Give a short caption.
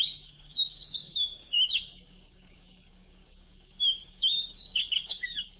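Oriental magpie-robin (kacer) singing.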